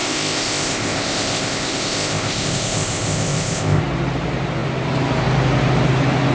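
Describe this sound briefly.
Gravity-feed compressed-air paint spray gun hissing in passes as it sprays paint.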